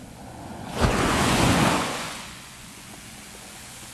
La Faute-sur-Mer, France - The sea during high tide
Recording of the sea during high tide. As the beach is wide, the waves are big and strong.
May 2018